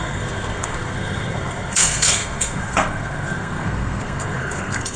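Three short, sharp clinks of kitchenware, about two to three seconds in, over a low steady hum.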